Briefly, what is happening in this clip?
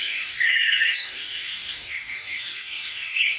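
Small songbirds chirping and twittering without a break: many quick high chirps and short trills overlapping one another.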